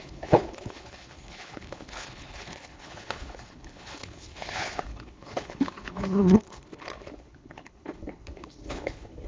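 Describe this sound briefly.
Coarse rock salt sprinkled by hand onto a skewered beef brisket on a plastic cutting board: grains pattering irregularly onto the meat and board, with some crinkling of plastic.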